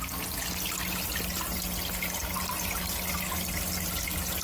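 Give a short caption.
Water trickling steadily down a planted water wall, with a steady low hum underneath.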